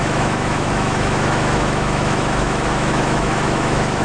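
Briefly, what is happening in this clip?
Carburetted engine running steadily at a constant speed, with its petrol supply shut off so that it runs on a water-based fuel system, as its makers claim.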